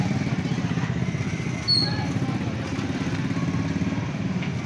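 A small engine running steadily with a fast, even pulse, and a short high metallic clink about two seconds in.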